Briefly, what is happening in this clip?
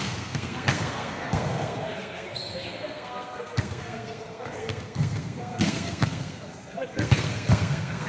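Volleyballs being struck and slapping on the court floor again and again in a large indoor hall, with players' voices calling out indistinctly between the hits.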